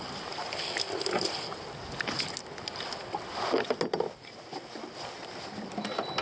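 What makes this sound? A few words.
wind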